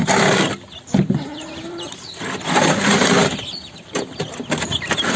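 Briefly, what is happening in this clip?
Young lavender Cochin cockerels calling as they feed.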